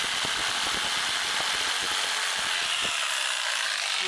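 Corded electric jigsaw cutting through a pine board: a loud, steady buzz of the motor with the blade rattling through the wood.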